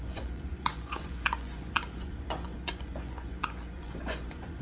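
Scattered light clicks and taps of kitchenware, about eight spread over a few seconds, as chopped green chillies are tipped from a small glass bowl into a bowl of urad dal vada batter.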